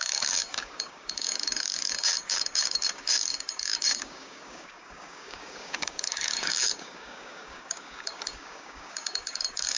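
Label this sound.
fishing reel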